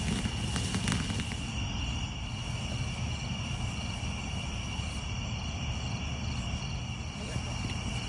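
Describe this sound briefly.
Ground fountain firework hissing and crackling as it sprays sparks.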